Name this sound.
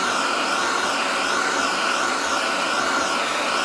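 blow torch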